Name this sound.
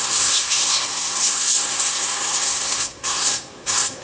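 pepper mill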